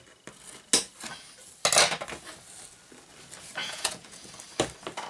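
Scissors and hands working cardboard and plastic packaging to cut a plush toy free from its box: a few sharp clicks and knocks, the loudest a little over one and a half seconds in, over soft handling rustle.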